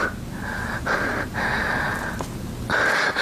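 A person's heavy breathing in gasps: one at the start, another about half a second in, and a longer, louder breath near the end.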